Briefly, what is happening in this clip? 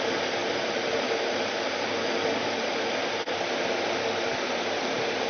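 Steady background hiss with a faint hum, like a fan or air conditioner running, broken by two very brief dips in level.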